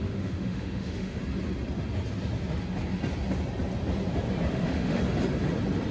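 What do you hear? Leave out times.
Freight train's tank cars and hopper cars rolling past: a steady, loud rumble of steel wheels on the rails.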